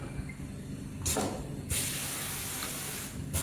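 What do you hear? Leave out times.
Pneumatic cardboard slot-cutting machine running through cutting cycles.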